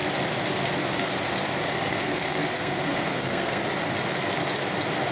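Garlic cloves, small onions and tomato sizzling steadily in oil in a kadai.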